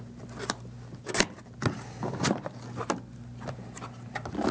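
Cardboard product box being handled and opened: a run of scrapes, rustles and taps as the lid flap is lifted, over a steady low hum.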